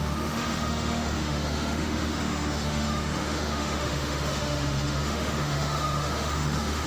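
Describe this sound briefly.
Truck's diesel engine running steadily, heard from inside the cab, with a thin steady whine above the engine note.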